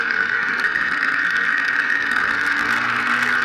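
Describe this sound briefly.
Motorcycle engine running under way, heard from the bike itself with steady wind rush over the microphone. The engine note drops and picks up again several times, as with gear changes.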